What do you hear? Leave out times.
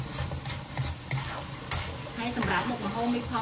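A spatula scraping and knocking against a wok as pork and mushrooms are stir-fried, with a steady sizzle of frying underneath. There are many short scrapes and taps throughout.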